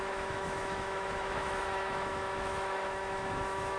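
Volantex Ranger 1600 RC plane's electric motor and propeller running at steady throttle in flight: an even whine with several overtones over a haze of wind noise.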